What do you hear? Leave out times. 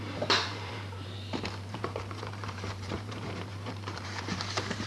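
Cardboard-and-plastic blister-card packaging being handled: scattered light clicks and rustles as the carded toy cars are slid out of the case, over a steady low hum.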